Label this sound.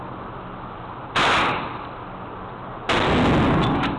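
rifle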